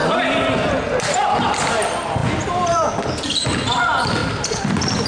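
Basketball bouncing on a hardwood gym court during play, with players calling out, all echoing around a large sports hall.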